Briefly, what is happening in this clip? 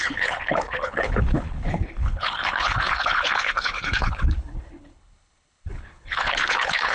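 Liquid sloshing and splashing inside a plastic sports-drink bottle that is being shaken hard by hand to mix a homemade tyre shine.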